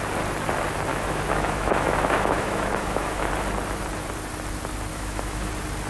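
Worn soundtrack of a 1930s film with no dialogue: a steady hiss and low hum, with a few crackling clicks about one and a half to three seconds in.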